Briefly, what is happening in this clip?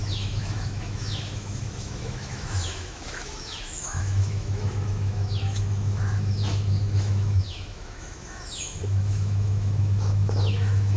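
Birds calling.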